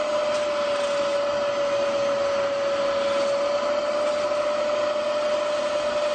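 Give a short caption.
Bissell Spot Clean Professional carpet extractor's motor running steadily with a constant whine while its hand tool is worked over a fabric car seat, extracting dirt.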